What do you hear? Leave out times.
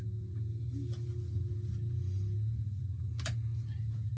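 Bolt cutters and a steel chain being worked.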